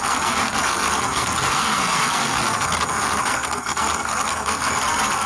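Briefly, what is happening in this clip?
Onboard sound of an open-wheel hill-climb race car running hard up the course: loud engine and wind roar, with the engine note falling several times as the revs drop.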